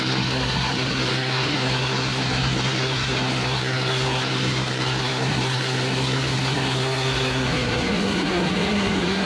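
Heavy equipment's diesel engine running steadily with a low, even hum; the hum eases off about eight and a half seconds in.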